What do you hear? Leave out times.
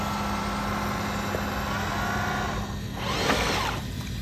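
Radio-controlled model fireboat running on the water: a steady electric hum and motor whine.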